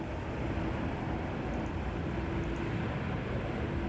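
Loud, steady jet noise from a Boeing 747-8 freighter's four General Electric GEnx engines, with a droning tone through it.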